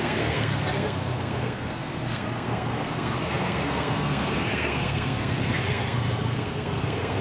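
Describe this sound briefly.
Steady roadside traffic noise, with vehicle engines running.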